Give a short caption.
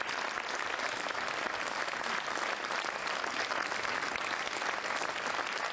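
Theatre audience applauding: dense, steady clapping that keeps up at an even level throughout.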